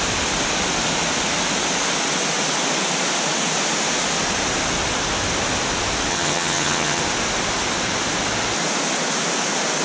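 Water pouring over a river dam's spillway and gates: a steady, unbroken rush of noise with no breaks or separate events.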